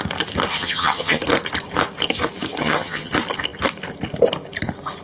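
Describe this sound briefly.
A person eating close to the microphone: repeated biting, crunching and chewing of food.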